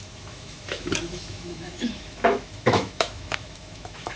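Metal spoon stirring chilla batter in a stainless steel bowl, clinking against the bowl's side in a handful of irregular clinks, the loudest about two and a half to three and a half seconds in.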